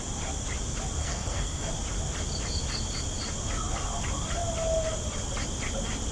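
A short wooden hand-drill spindle spun between the palms into a small fireboard, giving a faint rubbing, over steady insect chirping with regular ticks about four times a second. A short bird call sounds about four seconds in.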